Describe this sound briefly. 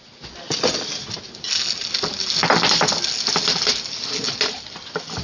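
Rustling and shuffling of people moving about.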